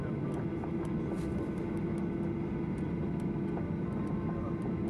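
Cabin noise of a jet airliner taxiing: the engines' steady drone at idle with a constant hum, and scattered faint clicks and rattles.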